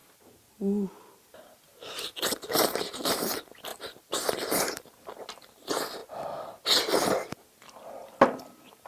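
A person slurping wide Chinese glass noodles (thick sweet-potato starch noodles in spicy braised chicken sauce) close to the microphone: several half-second slurps from about two seconds in, with wet chewing sounds between. A short 'ooh' comes just before the slurping starts.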